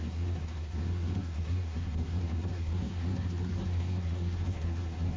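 Dirt-track race car engine running loud and steady at a constant pitch, with a dense wash of mechanical and wind noise over it.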